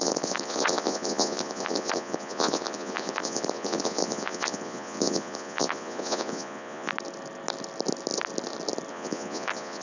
Baltakarčiai, Lithuania, VLF listening
some "whistlers" heard. and rhytmic clicks of "electric shepherd" in the meadow
Utenos rajono savivaldybė, Utenos apskritis, Lietuva, 10 August 2022